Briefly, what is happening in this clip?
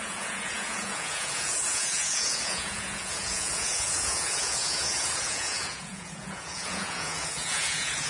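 Storm wind gusting and heavy rain driving against a screened pool enclosure, a steady hiss that rises and falls with the gusts.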